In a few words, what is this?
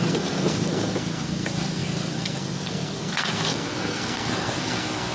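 street ambience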